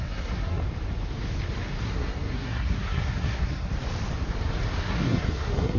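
Wind buffeting a GoPro Hero 8 Black's microphone, with the rush of skis sliding over snow, as the skier glides downhill. A faint steady hum comes in near the end.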